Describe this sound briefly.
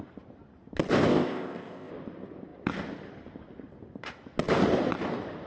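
Lesli Fireworks Snow Shadow.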